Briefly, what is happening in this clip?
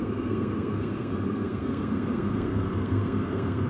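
Chinese diesel parking heater running steadily, its blower fan turned down to a lower speed because the temperature sensor reads warmer than the set point, so the heater is cycling down. A steady hum with a thin, high whine above it.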